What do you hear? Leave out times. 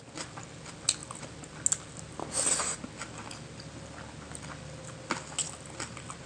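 Close-miked chewing and mouth sounds of someone eating rice, chicken curry and a curried egg with the fingers: irregular sharp clicks and smacks scattered throughout, over a faint steady low hum and hiss.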